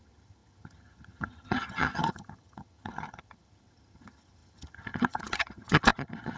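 Tall grass and weeds rustling and swishing in irregular bursts, with crackling stems, as someone walks through them. There are two main bursts, about two seconds in and again around five to six seconds.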